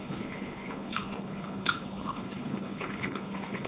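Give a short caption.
A person biting into and chewing a piece of sauce-coated fried chicken, with a few faint crunches and wet mouth clicks.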